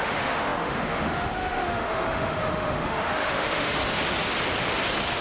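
Racing quadcopter's four Emax 2205 2300KV brushless motors and three-blade props whining steadily, the pitch drifting up and down with throttle and dipping then rising near the end. Heavy wind rush on the onboard camera's microphone.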